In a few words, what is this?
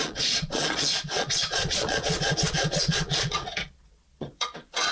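hand saw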